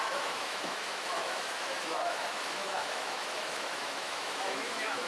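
Heavy rain falling steadily, an even hiss, with faint snatches of voices in the background.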